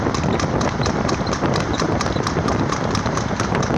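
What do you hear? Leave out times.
Hooves of a harness horse pulling a racing sulky beating rapidly on tarmac at speed, under loud wind and road noise.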